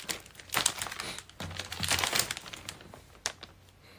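Cellophane wrapping and a thin plastic shopping bag crinkling as they are handled, in several bursts that fade near the end.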